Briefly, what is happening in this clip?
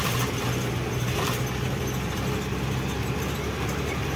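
A 12-wheel truck's diesel engine runs steadily while the truck is driven on the road.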